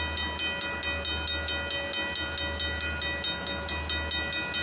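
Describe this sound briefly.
Three EMD diesel locomotives, led by an SD40-2, approaching under power.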